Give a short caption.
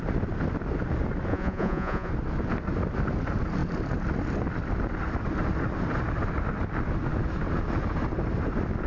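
Steady wind rumble buffeting the microphone while riding along a road, with no other distinct sound standing out.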